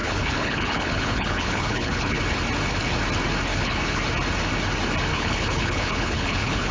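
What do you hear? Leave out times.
A vehicle's engine running steadily, heard from inside the cab through an open window as a low rumble.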